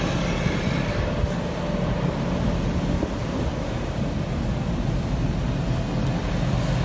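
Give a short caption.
Liebherr 974 crawler excavator working under load: its diesel engine and hydraulics run steadily as the bucket swings and dumps soil into a dump truck.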